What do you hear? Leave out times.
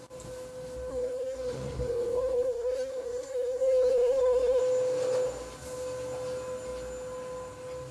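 A steady, unwavering mid-pitched tone held throughout.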